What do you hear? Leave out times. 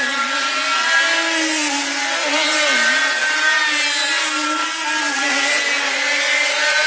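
Several control-line combat model aircraft, each with a small diesel engine, running together at full throttle.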